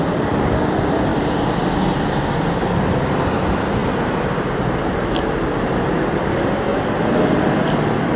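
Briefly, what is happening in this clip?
Inline skate wheels rolling on pavement, a steady loud rumble, with road traffic alongside.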